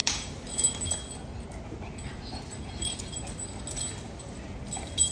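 A suction-cup rope-and-ball dog tug toy being pressed onto a stone countertop and pulled at by a small dog. Faint clicks and light jingling come a few times, loudest about half a second in and again near the end.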